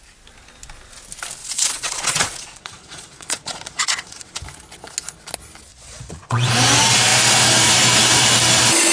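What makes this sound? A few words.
shop vacuum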